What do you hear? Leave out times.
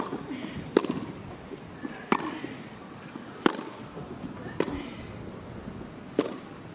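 Tennis rally on a grass court.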